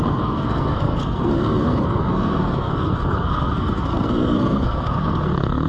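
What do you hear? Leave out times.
2017 KTM EXC 300's two-stroke single-cylinder engine being ridden hard, its pitch rising and falling again and again as the throttle is worked.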